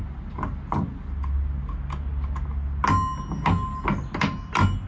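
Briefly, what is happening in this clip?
Metal fittings in an old steam locomotive's cab being handled by hand. There are a few high squeaks early on, a couple of knocks.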